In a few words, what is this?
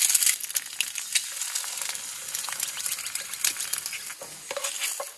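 frying eggs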